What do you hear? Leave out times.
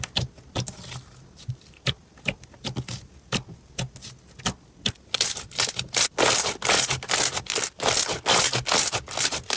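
Hands squeezing and pressing slime, making dense runs of crackling, popping clicks.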